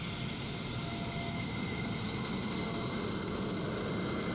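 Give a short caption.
F-16 fighter jets taxiing past at low power.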